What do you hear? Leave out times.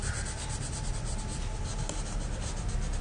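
A colouring tool scratching on a paper worksheet in quick back-and-forth strokes as a shape is filled in.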